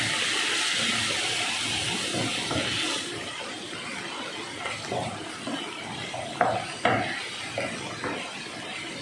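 Onion-tomato masala with spice powders sizzling in oil in a nonstick pan while a spatula stirs it. The sizzle drops away about two and a half seconds in, leaving quieter scraping and stirring with a couple of light knocks.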